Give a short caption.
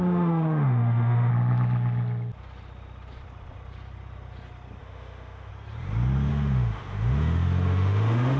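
Ford Bronco Raptor's twin-turbo V6 revving up and down again and again as the truck is driven hard through deep snow.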